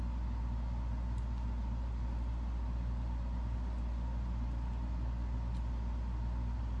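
Steady low hum, even in level throughout, with two faint ticks about one and a half and five and a half seconds in from needle-nose pliers working stainless steel spinner wire.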